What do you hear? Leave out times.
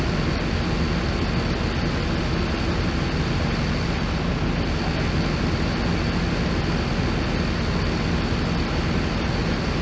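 Engine running steadily at one speed, without revving, with a thin steady high whine over it.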